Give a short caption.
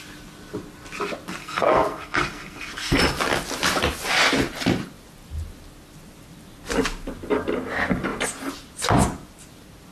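Fork cartridges and steel fork springs being unpacked and handled on a table: a run of irregular knocks, thunks and clatters as the parts and packaging are picked up and set down.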